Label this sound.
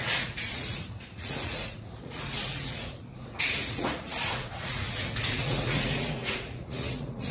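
spray can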